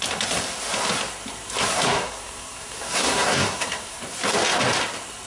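A karateka's cotton gi snapping and swishing with quick techniques, and bare feet stepping and stamping on the floor, in the kata Matsumura no Passai. It comes in about five short separate bursts with quiet in between.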